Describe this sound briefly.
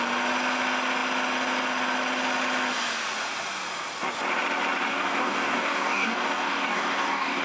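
Tatra 813 6x6 trial truck's diesel engine running at high revs under heavy load as it climbs out of a deep muddy gully.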